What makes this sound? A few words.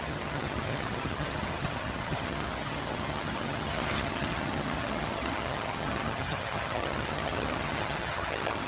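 river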